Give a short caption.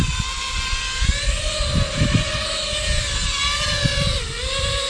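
iFlight XL5 FPV quadcopter in flight, its motors and propellers giving a steady buzzing whine.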